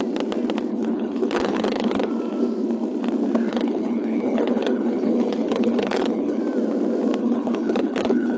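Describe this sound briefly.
Steady rushing noise of riding a bicycle over a wet, rough asphalt road, picked up by a bike-mounted camera.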